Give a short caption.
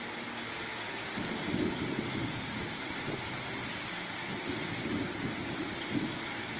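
Torrential rain and storm wind: a dense, steady hiss.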